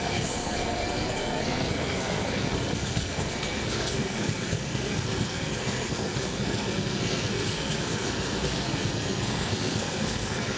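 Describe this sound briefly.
A long rake of loaded engineering ballast wagons rolling past behind a Class 66 diesel locomotive, its wheels running steadily on the rails.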